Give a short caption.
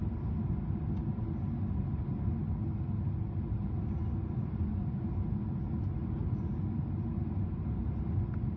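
In-flight cabin noise of a Boeing 777-300ER heard from a window seat beside the wing: a steady, deep roar of airflow and GE90 engines.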